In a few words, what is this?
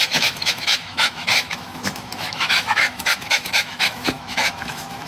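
dog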